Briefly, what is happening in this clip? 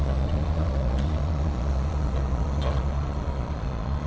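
Heavy diesel engines of logging machines, a 648E skidder and a Deere knuckleboom log loader, running loud and steady.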